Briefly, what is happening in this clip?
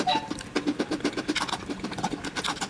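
Close-miked eating of spicy instant noodles: chewing and slurping with many short, irregular wet mouth clicks and crackles. Utensils now and then scrape on the tray.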